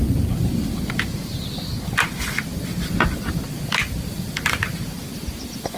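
Outdoor ambience: a low rumble, strongest at the start, with a handful of sharp clicks in the middle and a faint steady high tone.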